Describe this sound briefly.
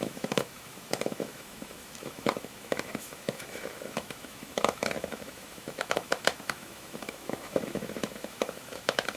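Fingers and long fingernails raking across the plastic ball-tipped pins of a paddle hair brush: an irregular stream of quick clicks and scratchy rustles as the pins flick back.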